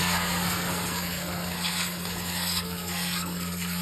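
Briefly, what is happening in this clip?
Sludge vacuum truck sucking sewage water and sludge out of a pump-station pit through its corrugated suction hose, with the vacuum pump running as a steady hum.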